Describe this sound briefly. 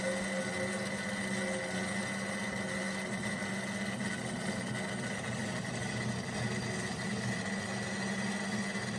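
Scotchman Bewo 13.5-inch cold saw running on high speed, its blade cutting slowly through a metal pipe under coolant. A steady motor hum with a steady high whine over it, holding even throughout.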